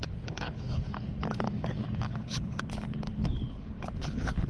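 Handling and movement noise from a handheld action camera carried at a walk: irregular clicks, rubs and scrapes over a steady low rumble on the microphone.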